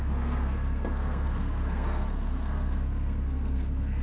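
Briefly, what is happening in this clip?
Porsche 981 Spyder's 3.8-litre flat-six idling steadily, with rustling and a few sharp clicks as the fabric roof is folded down by hand.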